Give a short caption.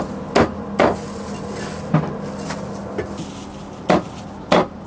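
Chinese cleaver chopping a roast duck into pieces on a round chopping block.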